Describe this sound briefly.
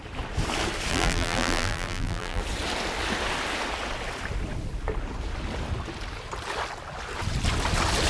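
Wind buffeting the microphone over seawater rushing and splashing along the hull of a yacht under way, swelling and easing in gusts.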